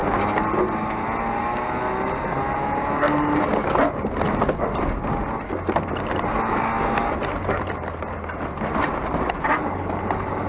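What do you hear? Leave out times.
Car engine heard from inside the cabin during a fast run on a dirt course, revving up and shifting gears over and over, the pitch climbing several times and falling back. Gravel and rough ground clatter and knock against the car throughout.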